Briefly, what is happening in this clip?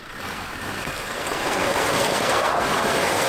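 Kia Bongo 3 4x4 truck driving into a shallow river.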